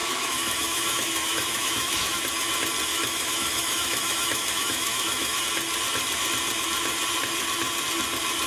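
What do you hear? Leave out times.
KitchenAid Ultra Power tilt-head stand mixer running steadily, its flat beater turning through chocolate cake batter in the steel bowl: a constant motor and gear whine.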